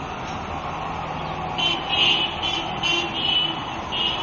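Steady motor-vehicle rumble. About two seconds in, a string of five short, high-pitched beeps comes over it.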